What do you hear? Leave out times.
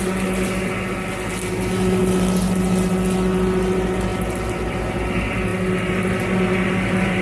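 Massey Ferguson 4707 tractor engine and its front-mounted Baumalight CP572 brush cutter running steadily under load while mulching brush, with a constant hum and a brief sag in level early on before recovering.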